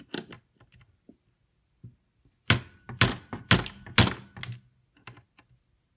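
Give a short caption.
Hammer striking a steel driver bit held in a stripped screw head, sharp metal taps in three quick bursts of several blows each, some with a brief ring. The bit is being pounded in to bite into the stripped-out screw.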